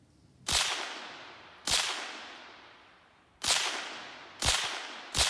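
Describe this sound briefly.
Ruger 10/22 semi-automatic .22 LR rifle firing about eleven shots.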